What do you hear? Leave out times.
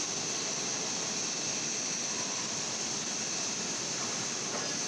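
Steady machinery noise with a strong high hiss from a two-torch gantry submerged-arc beam welding machine running on a steel-beam line.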